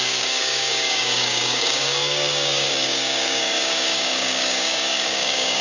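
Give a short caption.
Chainsaw cutting through a hard, 300-year-old seasoned oak beam.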